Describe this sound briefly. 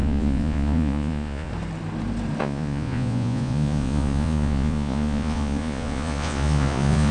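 Toyota Tacoma pickup engines revving up and down again and again as the trucks crawl up a rocky ledge, with a deep rumble and a few sharp knocks from the rocks.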